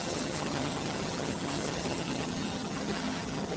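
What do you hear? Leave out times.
Suzuki GSR's inline-four engine running at speed on track under heavy wind rush over the microphone.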